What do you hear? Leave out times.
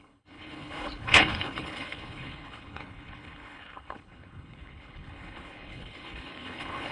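Mountain-bike tyres crunching over a gravel road as riders pass, the noise swelling and fading.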